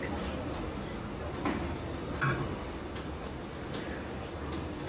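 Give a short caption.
A few short, sharp clicks and small knocks from hands handling ink-supply tubing and small parts on a workbench, over a steady low room hum.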